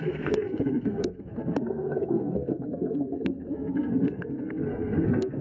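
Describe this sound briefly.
Underwater sound of a scuba diver breathing through a regulator.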